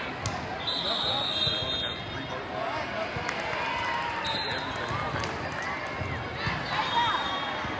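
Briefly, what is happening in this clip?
Busy indoor volleyball hall: many overlapping voices of players and spectators, with volleyballs bouncing and thudding on the hard court floor and frequent short high squeaks of sneakers, plus a few sharper thuds of balls being hit.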